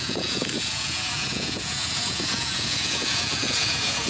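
Indistinct voices talking in the background over a steady hiss of outdoor noise.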